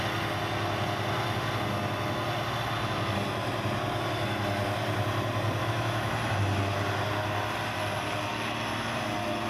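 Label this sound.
forage harvester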